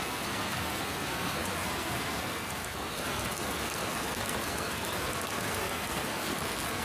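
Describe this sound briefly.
Steady rain falling, an even, continuous hiss.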